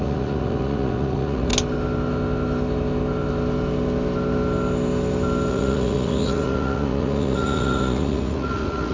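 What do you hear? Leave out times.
Cat K-series small wheel loader's diesel engine running steadily, rising and falling in pitch as the machine is worked in hydrostatic drive.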